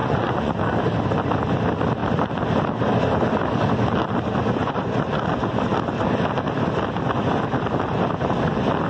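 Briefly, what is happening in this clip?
Loud, steady rush of a moving train: wheels running on the rails and wind blowing past, with wind buffeting the microphone.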